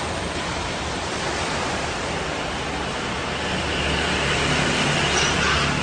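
Steady outdoor rushing noise with a low hum that grows a little louder about three and a half seconds in.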